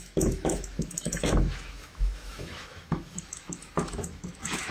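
Whiteboard marker writing on a whiteboard: a run of short scratchy strokes and taps of the felt tip against the board, then a longer rubbing stroke near the end.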